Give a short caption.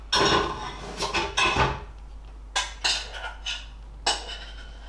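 Metal serving tongs clinking and tapping against a ceramic plate as chicken wings are set down, in several short clusters of clinks.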